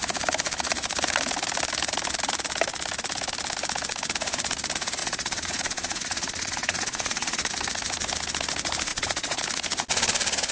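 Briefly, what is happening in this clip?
Pipers Precision Products Airpower gatling gun firing continuously: a dense, rapid rattle of shots.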